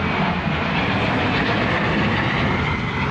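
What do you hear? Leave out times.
Airplane flying overhead.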